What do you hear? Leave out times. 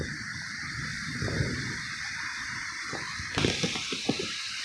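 Typhoon wind and heavy rain.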